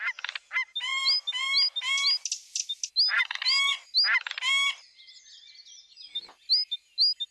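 Bursts of rapid chirping animal calls. Each burst is a quick run of short rising notes, a few per second, with pauses between the bursts. The calls grow fainter and sparser for a couple of seconds near the end, then pick up again.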